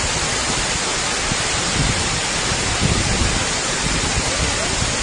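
Waterfall pouring over a rock ledge into a pool: a steady, unbroken rush of falling water.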